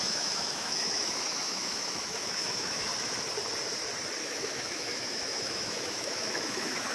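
Small rocky hillside stream running over stones, a steady rush of water, with a steady high-pitched drone above it.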